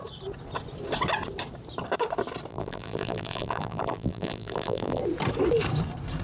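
A cotton bud scrubbing in the recesses of a chromed plastic badge, a quick run of scratchy clicks and rubs, and a cloth wiping over the badge near the end. A pigeon coos in the background.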